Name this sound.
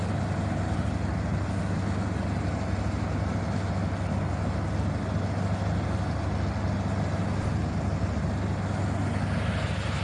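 combine harvester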